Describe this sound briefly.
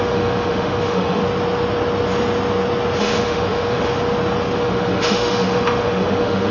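Roll splitter (core slabber) machine running with a steady hum, broken by a few short hissing bursts.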